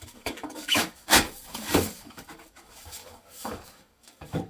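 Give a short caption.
Metal spiral-seam flue pipe being handled and fitted into place: irregular scraping, rubbing and knocking of the pipe, with a few sharper knocks.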